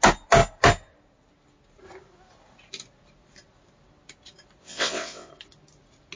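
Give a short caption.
Metal clanging in short runs of three to five quick strikes.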